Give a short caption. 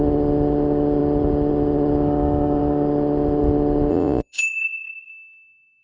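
BMW S1000R's inline four-cylinder engine at a steady motorway cruise, holding one constant pitch under wind and road noise.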